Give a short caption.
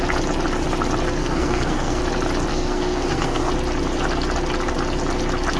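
Chicken pastel's creamy mushroom sauce simmering in a pan, with faint bubbling and soft pops over a steady low hum.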